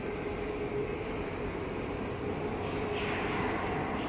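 Feed grinder and vertical mixer machine running: a steady mechanical drone with a constant hum tone. A short rush of higher hiss comes a little after three seconds in.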